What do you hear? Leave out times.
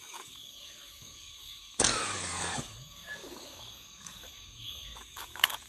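Slingshot fishing rig loosing a line-tethered arrow into a pond.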